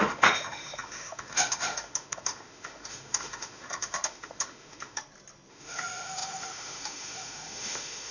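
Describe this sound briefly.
Light metallic clicks and knocks around a Wilesco D10 toy steam engine.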